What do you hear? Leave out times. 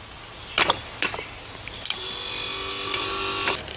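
Sharp clicks as the ElectroPal 61A trolling motor's speed and direction switch is worked and tapped, while the motor hums faintly in short stop-start spells; the owner suspects a faulty switch. Crickets chirp steadily behind.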